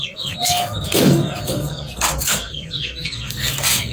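Cage birds in an aviary chirping, many quick falling chirps overlapping one another, with a couple of louder rustling bursts about a second and two seconds in.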